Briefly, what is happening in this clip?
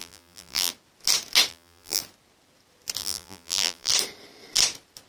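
Chicken tikka boti skewers cooking on a grill.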